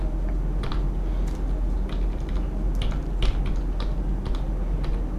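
Computer keyboard typing: irregular keystroke clicks, a few per second, sometimes in quick runs, as an SQL command is edited at a prompt.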